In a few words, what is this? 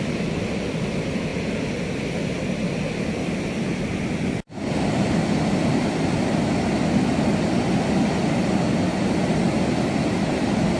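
rushing water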